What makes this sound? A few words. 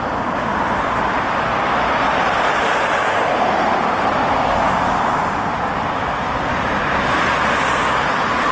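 jet engine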